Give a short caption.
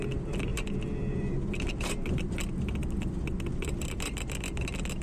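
Steady rumble of a car's engine and tyres heard from inside the cabin while driving, with frequent small clicks and rattles.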